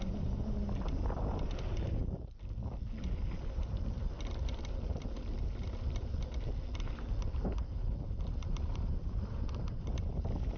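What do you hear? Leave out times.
Yeti SB6 full-suspension mountain bike running fast down a packed-dirt trail: steady wind rush on the microphone over tyre noise, with frequent rattles and clacks from the bike.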